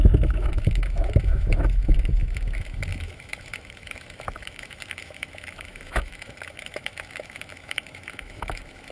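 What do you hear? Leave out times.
Underwater noise from a speargun-mounted camera: water rushing and bubbling over the gun, with knocks and rattles.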